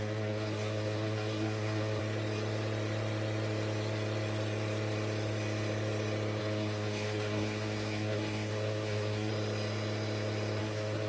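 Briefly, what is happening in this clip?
Kubota B2601 compact tractor's three-cylinder diesel engine running steadily at constant throttle as the tractor drives along, heard from the operator's seat.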